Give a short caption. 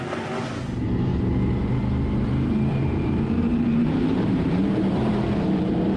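Dirt Late Model Sportsman race car's 602 crate V8 heard from inside the cockpit at racing speed, its pitch rising and falling over and over with the throttle.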